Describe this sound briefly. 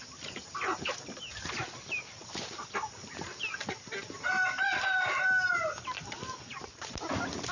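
Chickens clucking and chirping.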